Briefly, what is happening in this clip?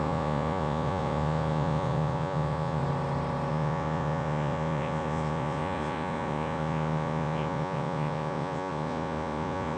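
Light aircraft's engine and propeller droning steadily in flight, with small shifts in pitch.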